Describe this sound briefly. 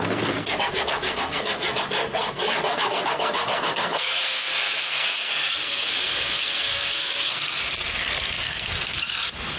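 Hand rasp scraping a laminated zebrawood axe handle in quick back-and-forth strokes.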